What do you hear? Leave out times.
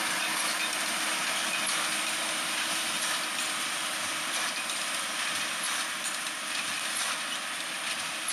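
JCB Fastrac 4220 tractor working a Krone BiGPack 1290 HDP large square baler through straw: a steady machine hum with a constant low tone.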